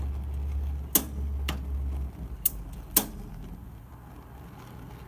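Piezo igniter of a Camp Chef propane stove burner snapping as the knob is pushed and turned to light the left burner: about four sharp clicks, two of them much louder, over a low rumble that fades away about two seconds in.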